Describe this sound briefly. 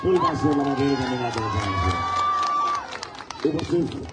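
A crowd cheering and shouting.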